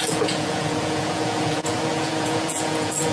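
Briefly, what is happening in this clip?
Scattered light clicks and taps of a screwdriver and loose parts being worked in an engine bay while the air intake is taken apart, over a steady low hum.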